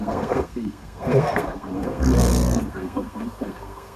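A man's voice making wordless sounds, with a loud, rough, low growl-like vocal sound about two seconds in that lasts about half a second.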